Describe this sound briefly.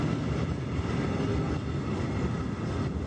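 Freight train of covered hopper wagons rolling past at close range: a steady rumble and clatter of steel wheels on the rails.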